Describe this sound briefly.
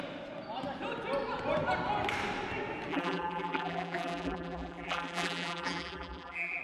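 Ball hockey play in an echoing gym: sharp clacks and thumps of sticks and the ball on the hardwood floor and walls, with players' voices in the background.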